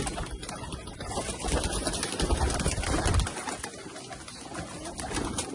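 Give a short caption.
Domestic Malwai pigeons cooing, many short low coos overlapping.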